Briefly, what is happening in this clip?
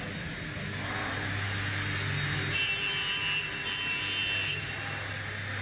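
CNC wood tenoning and grooving machine running: a steady low motor hum under a high hiss.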